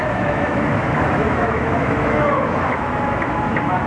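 Steady street background noise with a low traffic rumble and faint voices.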